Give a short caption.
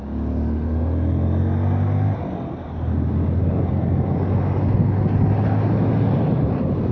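Honda CRF150L's single-cylinder four-stroke engine accelerating.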